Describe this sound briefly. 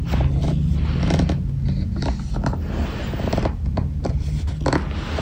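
Soft rustling and scraping of a colouring book's paper pages being handled, with small clicks, over a low steady hum.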